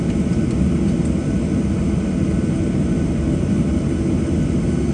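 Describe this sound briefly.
Cabin noise of a Boeing 737-800 with its CFM56 jet engines running: a steady, loud, low rumble heard from inside the passenger cabin.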